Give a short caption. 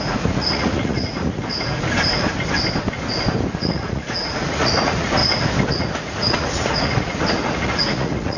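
S&DJR 7F 2-8-0 steam locomotive 53808 running downhill, heard from its footplate: a steady rumble and clatter of wheels and motion.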